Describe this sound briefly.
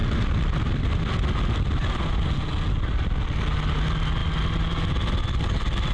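Heavy wind buffeting on the camera at racing speed, loud and unbroken, with the Royale S2 sports racer's engine faintly heard underneath, its pitch repeatedly rising and dropping through the gears.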